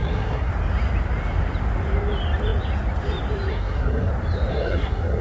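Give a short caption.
Small birds chirping here and there over a steady low rumble of outdoor background noise.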